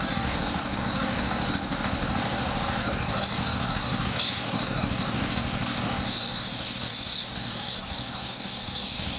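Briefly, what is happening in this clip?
Stationary diesel engine running steadily, driving a large circular saw blade by belt as it rips coconut palm (glugu) wood.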